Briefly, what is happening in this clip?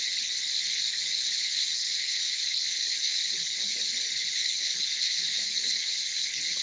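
Steady, high-pitched chorus of insects buzzing without a break.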